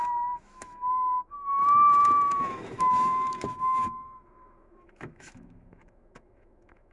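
A person whistling a slow tune in long held notes, which stops about three and a half seconds in. A few light knocks and clicks follow.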